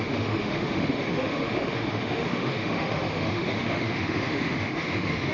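Steady rush of a small waterfall pouring through a narrow cleft in dark, hard volcanic rock, heard close up.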